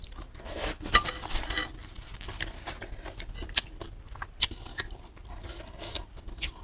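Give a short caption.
Close-miked chewing of beef-tendon meatballs and glass noodles, a steady run of wet mouth clicks and smacks with crunchy bites.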